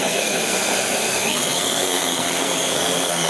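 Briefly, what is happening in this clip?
A power tool's spinning cutting disc sawing through a Candy washing machine's glued plastic tub. The motor whine sags and recovers as the disc bites into the plastic.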